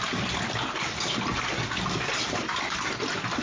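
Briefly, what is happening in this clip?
Staffordshire bull terrier puppies eating together from a stainless steel bowl: continuous wet slurping and chewing with small clicks of food and teeth on the metal.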